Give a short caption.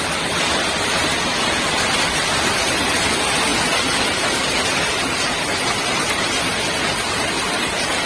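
Hail and rain pelting down in a dense, steady hiss of countless small impacts.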